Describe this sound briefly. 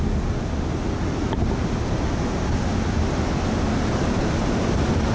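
Steady wind rushing over the microphone, mixed with the hiss of seawater churned up in a cruise ship's wake.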